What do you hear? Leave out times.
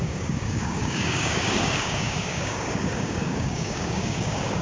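Small sea waves washing in and breaking over a rocky shoreline in repeated swells, with wind rumbling on the microphone.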